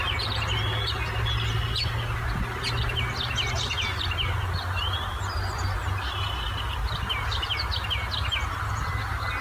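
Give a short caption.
Songbirds chirping and singing in a morning chorus, many short overlapping calls, over a steady low rumble.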